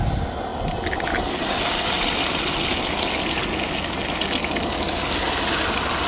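Eggs frying in hot oil in a cast-iron skillet: a few sharp clicks of eggshell cracking, then a steady sizzle that starts about one and a half seconds in as an egg hits the oil.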